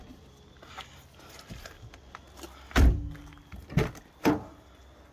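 A 1985 Toyota Camry's car door shutting with a loud thunk about three seconds in, followed by two sharper knocks about a second apart from the door and its latch; a couple of lighter clicks come earlier.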